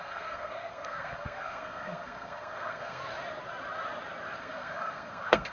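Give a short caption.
A large flock of snow geese calling together in a steady, dense chorus.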